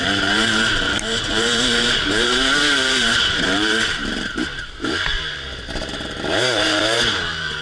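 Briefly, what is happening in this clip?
A 250 cc two-stroke enduro motorcycle riding off-road, its engine revving up and falling off again and again as the throttle is worked through gear changes.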